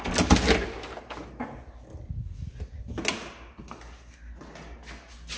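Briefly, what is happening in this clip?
A house door being unlatched and opened.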